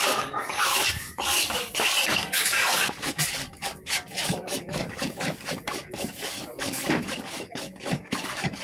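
A ladle stirring and scraping thick milk-powder burfi batter in a steel pan, with a run of quick scrapes and clinks against the metal.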